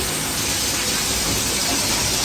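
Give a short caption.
Warm water running steadily from a tap, with a hand held under the stream.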